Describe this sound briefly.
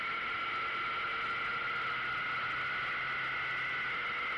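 Yamaha XJR motorcycle riding at a steady cruising speed: a continuous rush of wind with a steady high whistling tone over it and the engine running underneath.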